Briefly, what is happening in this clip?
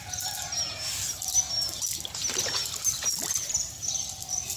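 Small birds chirping in short, high, repeated notes over a steady low rumble.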